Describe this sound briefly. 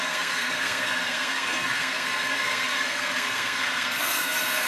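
Electric band saw running, its blade cutting through a frozen grouper into steaks: a steady, continuous sawing noise.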